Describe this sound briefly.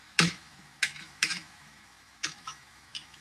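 Typing on a computer keyboard: a few separate keystrokes.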